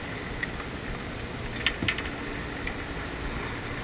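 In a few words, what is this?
water lapping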